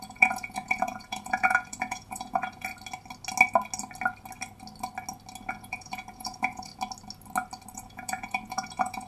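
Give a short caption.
Water draining down a plughole: a continuous trickle with a ringing, hollow tone and many small irregular drips and plinks.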